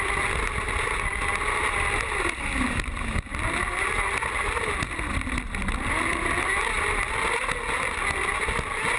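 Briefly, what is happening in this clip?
Carcross buggy's motorcycle-type engine at race pace heard onboard, loud and high-revving, its pitch dropping and climbing again several times as the driver lifts and shifts through the corners of a dirt track.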